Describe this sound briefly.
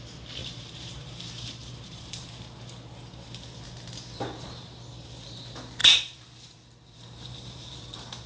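A conure parrot nibbling and snipping at houseplant leaves.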